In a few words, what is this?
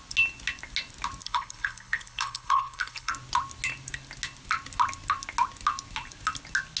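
background track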